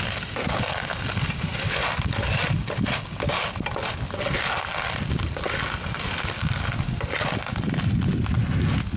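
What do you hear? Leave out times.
Small shellfish in their shells pushed into a hot frying pan and stirred with a spatula: the shells clatter and scrape against the pan amid crackling, sizzling oil.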